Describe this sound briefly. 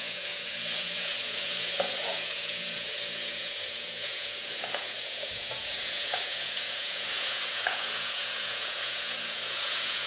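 Raw ground beef sizzling in hot oil in an electric skillet as it is seared.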